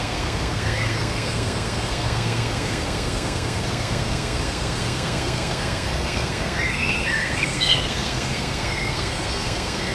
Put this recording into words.
A hidden place, An island in the river, the city is all around, still, the river is listening, to what is thrown into it, to people long ago, and far away, to the one, who came, to listen alongside, even, to you